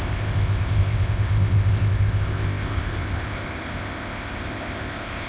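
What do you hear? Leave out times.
Motorboat engine running steadily with a low hum as a small open boat crosses the water.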